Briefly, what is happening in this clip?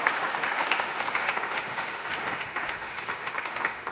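Audience applauding.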